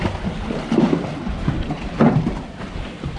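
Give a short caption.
Four sharp knocks, irregularly spaced, over a steady background of wind and water: a hammer driving wooden chocks under a yacht's hull as it sits on a boatyard haul-out platform.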